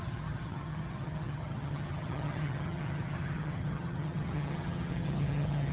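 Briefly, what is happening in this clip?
Low, steady rumble of motor vehicle engines running.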